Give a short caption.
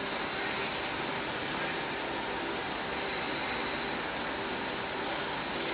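Profile knife grinder running, its grinding wheel spinning steadily with a constant whine and the rasping of wheel on a steel profile knife.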